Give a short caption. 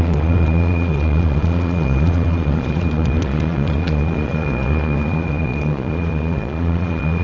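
Steady low engine rumble of a river bus catamaran passing on the river.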